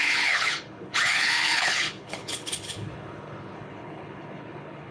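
Small electric pepper grinder running in two bursts of about a second each, grinding black pepper, its motor pitch dipping and recovering under the load. A few quick clicks follow.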